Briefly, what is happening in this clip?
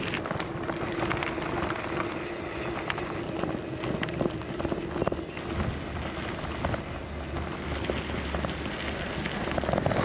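Bicycle tyres rolling over a gravel track.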